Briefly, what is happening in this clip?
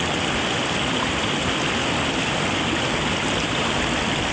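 Mountain stream flowing steadily: a constant, unbroken rush of water.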